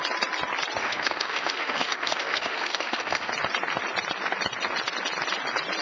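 Audience applauding: dense, steady clapping from a large crowd, with a brief whistle or shout fading out just at the start.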